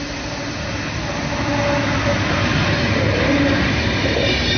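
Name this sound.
passenger train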